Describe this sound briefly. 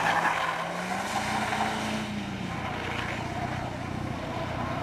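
Skoda Octavia estate's engine revving up and down again and again as it is driven hard through the turns.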